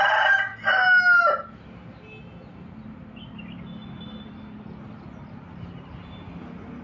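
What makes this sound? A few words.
rooster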